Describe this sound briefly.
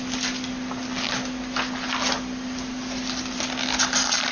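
Paper rustling and light clicks as a book page is handled.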